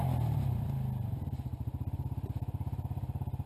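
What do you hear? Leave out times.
Off-road motorcycle engines.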